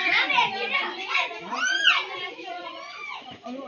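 Several people talking over one another, among them high, child-like voices; a loud high call that rises and falls about two seconds in stands out above the chatter.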